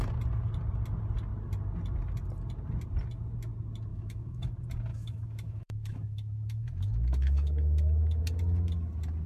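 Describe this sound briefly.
Turbocharged 2.3-litre inline-five (B5234T3) of a 1998 Volvo S70, heard from inside the cabin under hard acceleration.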